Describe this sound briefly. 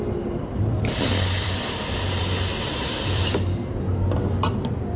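Espresso machine steam wand hissing in two bursts.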